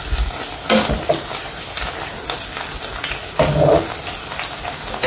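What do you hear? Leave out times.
Potato pakoras sizzling in hot oil in a frying pan, with a few clinks and scrapes of a wire-mesh skimmer against the pan as they are turned.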